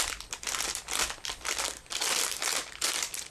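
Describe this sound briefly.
Clear plastic wrapping crinkling irregularly as a rolled diamond painting canvas is handled and turned.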